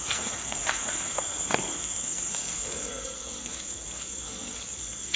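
Steady high-pitched chirring of crickets, with a few footsteps on a concrete floor in the first two seconds and one more near the end.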